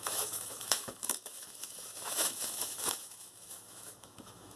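Clear plastic shrink-wrap being torn open at a small slit and peeled off a book, crinkling and crackling in irregular bursts.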